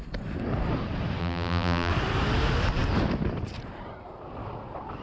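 Wind rushing over the camera microphone in a BASE jump freefall, building for about two seconds and dying down again about three and a half seconds in, after a few sharp knocks as the jumper steps off the rock.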